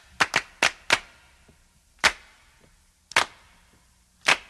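Sharp handclaps alone in a sparse, syncopated pattern, a quick cluster at first and then single claps about a second apart. This is the unaccompanied clapping intro of a disco-funk record, before the band comes in.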